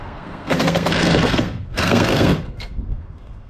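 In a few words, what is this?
cordless drill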